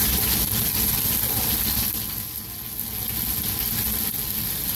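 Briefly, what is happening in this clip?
Breadcrumbed Breaksea cod and King George whiting fillets sizzling steadily in hot oil in a frying pan.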